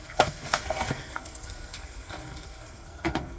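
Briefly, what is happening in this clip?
Clicks and knocks as the Coleman Max camp stove's lid is handled and closed down over the griddle.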